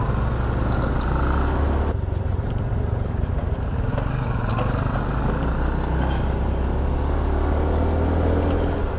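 Motorcycle engine running with a steady low rumble as the bike rides off along a road, heard from the rider's own bike.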